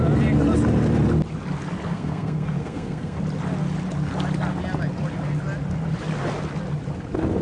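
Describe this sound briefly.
A watercraft engine runs steadily with a low drone.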